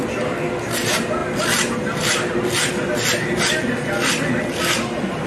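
Wire-toothed narrow rougher scraping the back of a cast plastic replacement deer nose in quick strokes, about two a second, starting about a second in. The scuffing roughs up the smooth, shiny plastic so the epoxy will bite.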